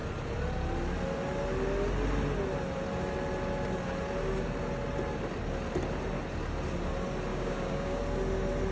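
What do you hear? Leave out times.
Telehandler's engine running steadily under load.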